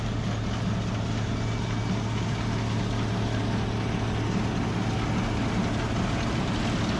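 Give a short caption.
Gleaner combine running while harvesting soybeans.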